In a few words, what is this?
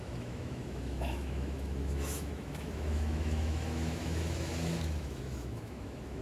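vehicle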